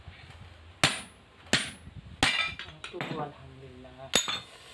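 Hand hammer striking steel machine parts: four sharp, ringing metal blows, three in quick succession about two-thirds of a second apart and a fourth about two seconds later, over a steady low hum.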